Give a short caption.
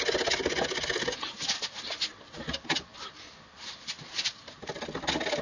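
Hand scraper cutting the cast iron base of a mini-lathe headstock.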